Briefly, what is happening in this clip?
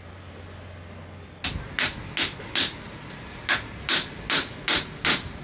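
Hammer knocking a wooden cabinet-door frame together.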